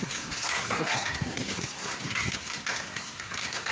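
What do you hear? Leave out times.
Heavy rain falling on a wet paved courtyard: a loud, dense patter of countless drop impacts with a crackling edge.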